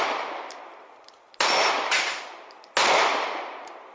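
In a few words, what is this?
pistol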